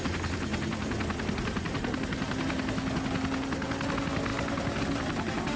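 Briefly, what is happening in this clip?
Helicopter carrying the camera: its rotor blades chop rapidly and evenly over a steady engine hum.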